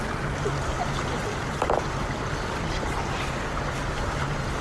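Steady outdoor background hiss, with a short clatter of two or three quick knocks about two seconds in.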